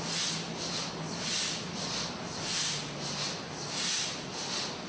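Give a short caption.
1932 Burmeister & Wain two-stroke diesel engine running.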